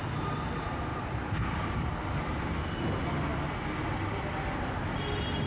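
Steady low background rumble with faint thin tones over it, and a soft thump about one and a half seconds in.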